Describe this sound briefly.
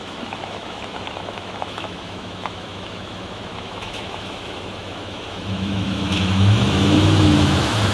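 Shallow creek water running steadily over a ford.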